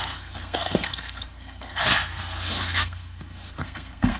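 Cardboard shipping box being opened by hand: flaps and a paper sheet sliding and rustling, in two short bursts about two seconds in, with a light knock near the end.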